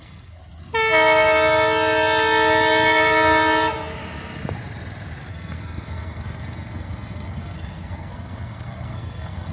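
The Drutojan Express's diesel locomotive sounds one long air-horn blast of several notes together, about three seconds long, warning as it approaches to run through the station without stopping. After the horn, the low rumble of the oncoming train carries on and slowly grows.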